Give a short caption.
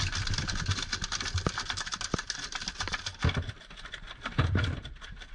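Underwater camera sound.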